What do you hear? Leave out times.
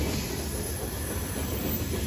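Cars of a CSX manifest freight train rolling past close by.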